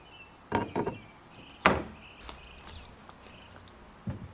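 Plywood hatch panels knocking against the wooden frame of a casting deck as they are set into place: three short wooden knocks, the loudest about two seconds in.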